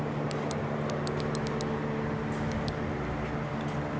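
Steady hum of a running gasoline engine, with a few light metallic clicks over it in the first three seconds.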